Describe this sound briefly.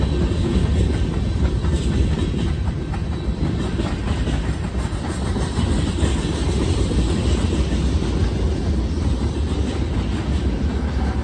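Freight cars (centerbeam flatcars, tank cars and covered hoppers) rolling past close by: a steady rumble of steel wheels on rail with repeated clickety-clack as the wheels pass over the track.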